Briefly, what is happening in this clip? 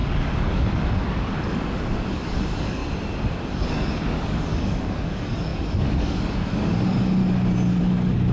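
Steady low rumble of city engines and traffic.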